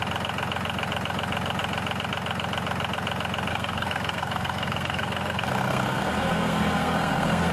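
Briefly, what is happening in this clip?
An engine running steadily.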